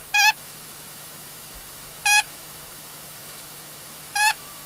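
Caged parrot calling: three short, high, slightly warbling chirps about two seconds apart.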